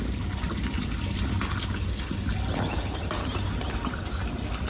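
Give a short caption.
Irrigation water from a tubewell bore trickling and flowing steadily along a field channel, an even watery hiss.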